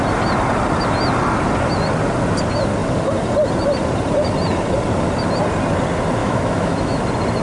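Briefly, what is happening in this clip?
A steady low rumble and hiss.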